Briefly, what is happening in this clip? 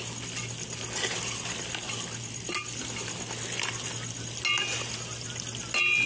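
Steel ladle stirring mutton and whole chillies in an aluminium pot, with frequent clinks and scrapes of the ladle against the pot over a steady sizzle of the meat frying.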